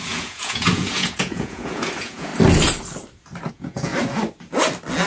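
Large padded camera bag being handled and opened: fabric rustling and scattered clicks, with one loud thump about two and a half seconds in.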